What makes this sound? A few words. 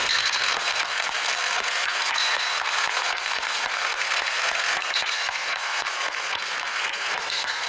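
crowd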